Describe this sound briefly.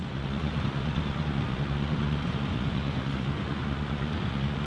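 Distant old tractor engines running, a steady low rumble under outdoor ambience.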